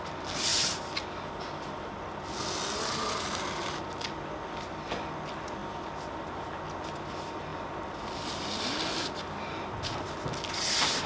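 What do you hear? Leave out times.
Corrugated cardboard being handled, with short scraping and rubbing strokes of a hand tool along its edge, coming in a few separate bursts.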